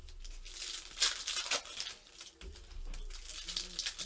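Foil trading-card pack wrappers crinkling and being torn open by hand, with several sharp crackles.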